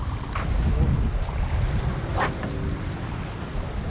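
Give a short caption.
Wind buffeting the microphone in a low, steady rumble over the wash of the sea.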